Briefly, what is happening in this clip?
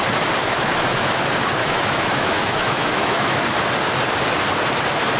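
Waterfall cascading down tiers of rock: a steady, even rush of falling water that never changes.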